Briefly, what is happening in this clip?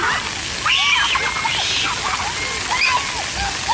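Splash-pad fountain jets spraying onto wet paving, a steady hiss of falling water.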